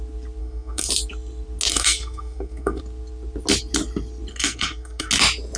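Adhesive under a smartphone battery crackling and tearing in short, irregular bursts as the battery is pulled up from the frame by its pull tab.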